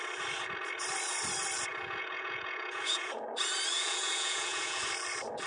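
Huina 580 RC excavator's electric motors and gears whirring as it works, cutting out briefly twice, about three and five seconds in.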